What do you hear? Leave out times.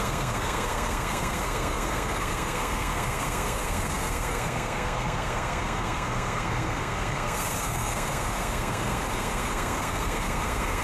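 Large diesel coach engine idling steadily.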